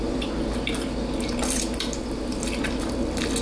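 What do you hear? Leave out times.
Close-miked wet chewing of spicy noodles: many soft smacking and clicking mouth sounds over a steady background hum.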